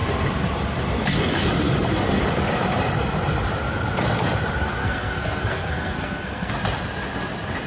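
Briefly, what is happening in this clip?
JR Kyushu 815 series electric train pulling out and accelerating away.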